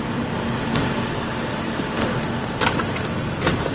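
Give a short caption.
Motor vehicle running, a steady engine hum with road noise.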